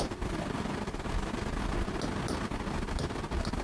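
Chalk ticking against a blackboard while words are written: about five sharp, short taps, spread unevenly with two close pairs in the second half, over a low room hum.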